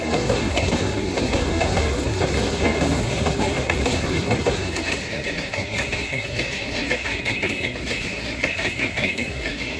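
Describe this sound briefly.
Freight train of boxcars and flat wagons rolling past close by, the wheels clattering over the rail joints with a heavy rumble.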